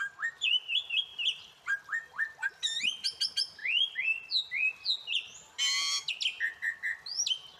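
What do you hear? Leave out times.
Bali myna calling.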